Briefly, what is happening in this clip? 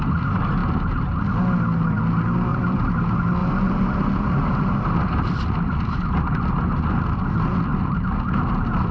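Can-Am Maverick X3 side-by-side's three-cylinder engine running hard at race pace, a loud, steady drone mixed with the rough noise of the machine over the ground.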